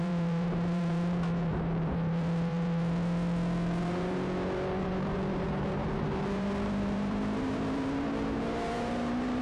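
Honda Cup race car's engine heard from inside the cabin, very loud. It holds a steady pitch for about the first half, then climbs slowly as the car accelerates through the gear, over road and wind noise.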